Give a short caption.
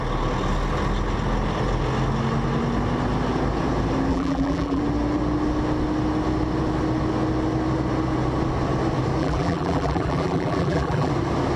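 Semi truck's diesel engine and road noise while driving.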